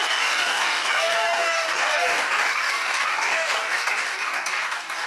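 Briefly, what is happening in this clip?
Audience applauding, with a few voices whooping and calling out over the clapping.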